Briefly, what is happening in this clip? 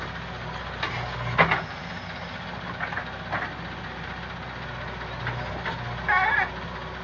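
JCB backhoe loader's diesel engine running steadily as it digs and loads soil.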